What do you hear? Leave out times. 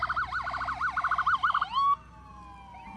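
Sirens of several emergency vehicles sounding together: overlapping wails rising and falling in pitch.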